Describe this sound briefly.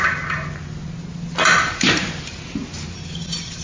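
Sharp metallic clinks of a hand tool against the engine as the spark plug is tightened back into the cylinder head of a 50cc two-stroke mini dirt bike: four or five separate clinks.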